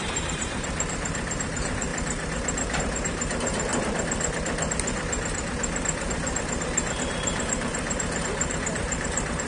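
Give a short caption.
A motor vehicle engine idling steadily, a continuous low rumble.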